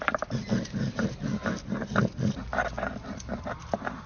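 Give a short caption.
Stone roller crushing dried red chillies on a flat grinding stone (sil-batta).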